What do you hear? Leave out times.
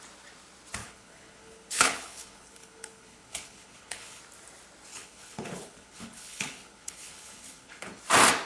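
Wet Type S mortar being spread and pressed over metal lath with a trowel: short, irregular scrapes and slaps, about ten in all.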